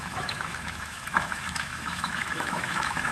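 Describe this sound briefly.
A shallow layer of water around stuffed bell peppers in a frying pan on a butane camp stove at full heat, sizzling and bubbling as it comes to the boil. It is a steady hiss with many small pops, slowly growing louder.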